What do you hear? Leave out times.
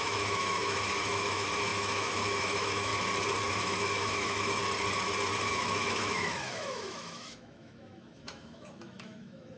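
Electric stand mixer running at a steady speed, its flat beater mixing chocolate cake batter in a stainless steel bowl.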